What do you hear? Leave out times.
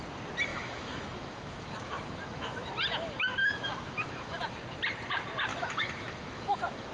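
Dogs whining and yipping.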